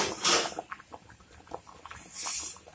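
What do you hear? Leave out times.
Seer fish curry boiling in a clay pot: the thick gravy bubbles with many small, irregular pops and plops. It stays at a steady boil without spilling over.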